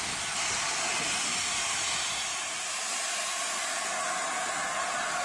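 Loud, steady hiss of steam escaping from LNER A4 Pacific steam locomotive 60007, released low down around its wheels and motion.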